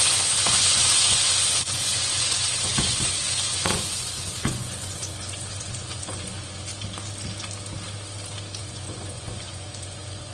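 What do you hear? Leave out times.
Sliced red onions sizzling in hot oil in a nonstick frying pan while a spatula stirs them.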